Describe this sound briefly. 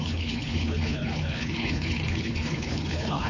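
Dodge Challenger Hellcat's 6.2-liter Hemi V8.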